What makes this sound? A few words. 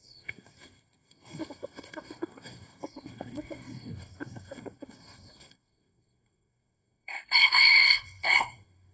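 rooster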